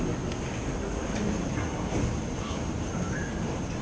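Room tone of a hall: a steady low hum with a faint steady high whine and a few faint clicks, and no clear event.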